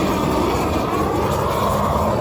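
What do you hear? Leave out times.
Handheld gas torch flame burning loudly and steadily as it chars the surface of a log beehive, its tone sweeping up and down over and over as the flame is moved across the wood.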